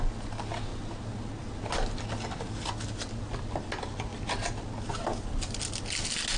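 Cardboard trading-card box handled and opened, with scattered light taps and rustles, then a card pack's wrapper crinkling loudly as it is pulled out and torn open near the end.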